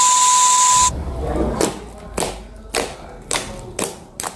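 A loud hiss with a steady high beep under it for about a second, cutting off abruptly; then slime with styrofoam beads being squeezed by hand, giving about six sharp wet pops and clicks roughly half a second apart.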